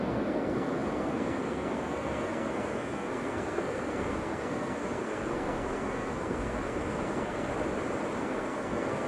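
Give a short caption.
Mountain stream water rushing steadily over rocks.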